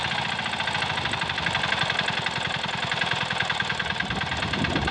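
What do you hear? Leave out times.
Engine of a Quick Capung Metal two-wheel hand tractor running steadily under load while it harrows a flooded rice paddy, with a fast, even knock from its firing.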